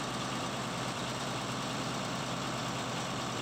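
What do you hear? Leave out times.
John Deere 8640's six-cylinder turbocharged diesel engine (the 6619) idling steadily.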